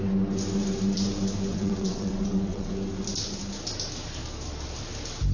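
Shower running, its water spray a soft steady hiss that starts about half a second in, over a faint steady low hum. A louder deep low sound comes in near the end.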